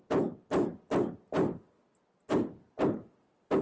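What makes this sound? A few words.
hammer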